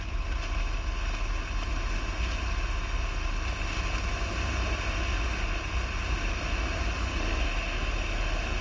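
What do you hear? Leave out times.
Steady engine and propeller noise of an aircraft in flight: a heavy low rumble under several high, steady whining tones, unchanging throughout.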